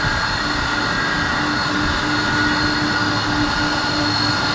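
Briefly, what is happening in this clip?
Boeing 747 Dreamlifter's four turbofan engines running at low taxi thrust as the aircraft turns on the runway: a steady rushing hum with a low drone and a thin high whine, slowly growing louder.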